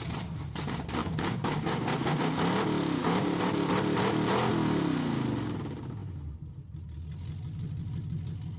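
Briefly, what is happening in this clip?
An engine starting and being revved.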